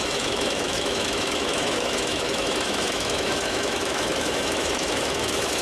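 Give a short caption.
Hydraulic pump and motors of a Lesu ET30H 1/14-scale RC wheeled excavator running steadily as it digs and swings.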